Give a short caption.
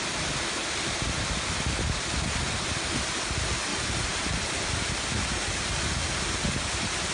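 Water pouring over the top of a sluice gate into a concrete channel, a steady rushing splash.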